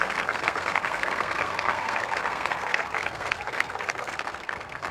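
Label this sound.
crowd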